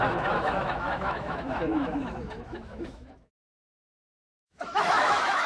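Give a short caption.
Several people laughing and chuckling together.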